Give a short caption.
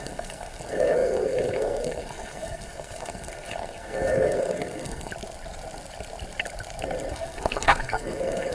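Muffled underwater sound picked up by a submerged camera: a continuous swirling, gurgling water noise that swells and fades.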